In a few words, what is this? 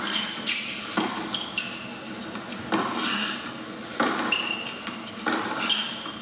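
tennis ball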